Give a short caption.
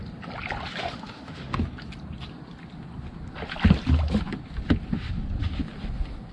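Water sloshing around a small skiff moored at a floating dock, with wind rumbling on the microphone.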